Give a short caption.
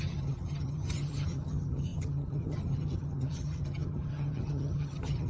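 Oil filter wrench scraping and clicking irregularly against a Jeep Wrangler's oil filter as it is tightened by hand, over a steady low rumble.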